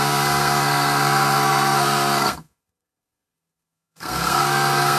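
Small electric motor spinning a homemade Gerard Morin pump, running with a steady pitched hum. The sound cuts out completely about two and a half seconds in and comes back about a second and a half later.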